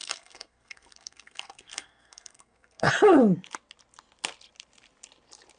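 Thin plastic wrapping crinkling and crackling faintly as hands work it open. About three seconds in comes a loud short vocal exclamation from the person, falling in pitch; a sharp tick follows about a second and a half later.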